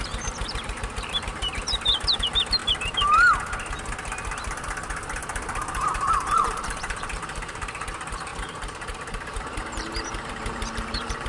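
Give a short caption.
Diesel tractor engine chugging in an even beat, with birds chirping.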